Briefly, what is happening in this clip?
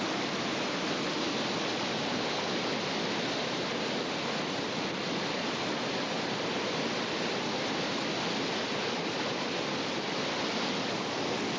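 Whitewater rapids rushing steadily, a constant churning roar of a creek running at about 1820 cfs.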